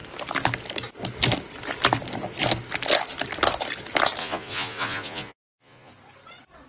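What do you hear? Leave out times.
Hands squeezing and kneading a thick grey slime under a crunchy white beaded crust, giving dense crackling, popping and squishing.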